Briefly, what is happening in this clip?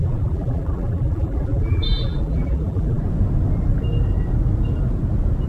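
Steady low outdoor rumble.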